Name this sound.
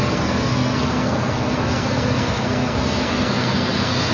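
locomotive engine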